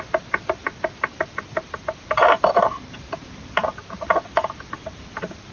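Metal fret rocker clicking as it is rocked back and forth across the frets of a Les Paul-style guitar neck, rapid light ticks at about eight or nine a second, then a brief rustle and a few slower clicks. The rocking shows an uneven, high fret, here a really quite bad one.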